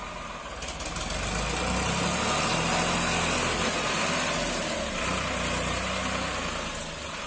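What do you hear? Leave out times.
Farmtrac 60 tractor's three-cylinder diesel engine running under load as its front dozer blade pushes soil.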